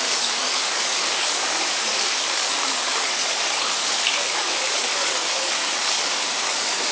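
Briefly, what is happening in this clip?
Small fountain jet splashing steadily into a pond, a constant hiss of falling water.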